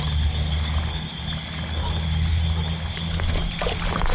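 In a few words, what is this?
fish splashing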